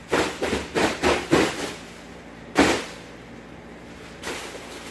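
Deflated foil mylar balloons crackling and crinkling under a toddler's stomping bare feet: a quick run of about six crunches in the first two seconds, then one louder crunch with a thump a little under three seconds in, and a fainter rustle later.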